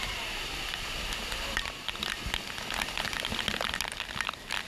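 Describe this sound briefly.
Water from a grotto waterfall falling onto an action camera: a steady rush of falling water.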